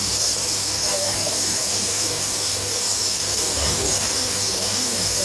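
Old front-loading washing machine running: a steady motor hum with hiss, and a single thump about three and a half seconds in.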